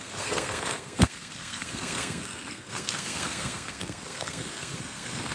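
Rustling and flapping of the nylon shell of an insulated pop-up ice fishing tent as it is pulled from its bag and unfolded, with one sharp knock about a second in.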